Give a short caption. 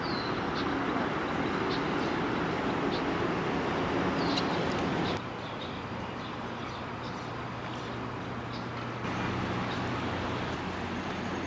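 City street ambience: a steady low hum of traffic and building machinery.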